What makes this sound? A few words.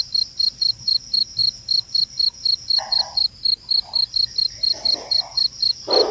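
cricket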